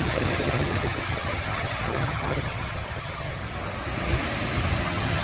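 Steady rush of a 30-metre waterfall pouring into its plunge pool, with wind buffeting the microphone in uneven low rumbles that grow stronger about three and a half seconds in.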